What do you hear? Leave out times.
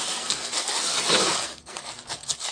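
Close crinkling and rustling of handled packaging.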